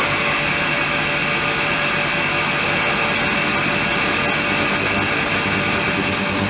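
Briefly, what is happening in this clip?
Flow-through ultrasonic tank running with water circulating through it: a steady machine hum with a low drone and several high steady whines. The mix of tones shifts abruptly a few times as the running state changes.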